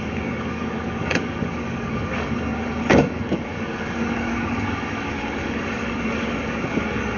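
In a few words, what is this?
car door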